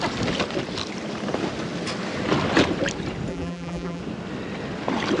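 Wind buffeting the microphone over water lapping against a boat's hull, with a couple of sharp slaps about one and a half and two and a half seconds in.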